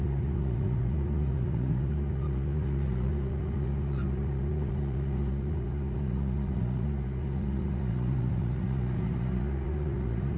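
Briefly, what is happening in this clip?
Engine sound of an RC tracked skid steer loader, a steady diesel-like hum that dips in pitch and comes back up several times as the machine works.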